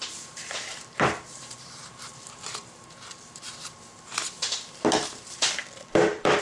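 Plastic soap-making containers, a pouring pitcher and a mixing bowl, knocking and rubbing as they are handled on a stainless steel counter: one sharp knock about a second in, light scrapes and taps, then a quick run of about five sharp knocks near the end.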